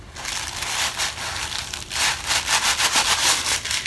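Paper stuffing rustling and crinkling as it is worked out of the toe of a new knit sneaker, along with hands rubbing the shoe. The rustling comes in quick scratchy strokes and grows louder about halfway through.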